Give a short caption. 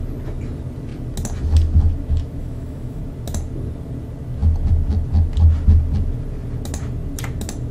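Scattered, irregular clicks of a computer mouse and keyboard, faint and close, with a few clusters of dull low thuds on the desk.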